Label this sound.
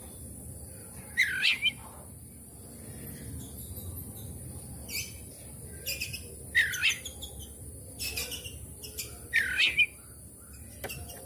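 magpie-robin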